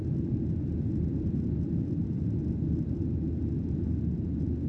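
Steady low roar of a Boeing 737-800's jet engines and airflow heard inside the cabin during the climb after takeoff.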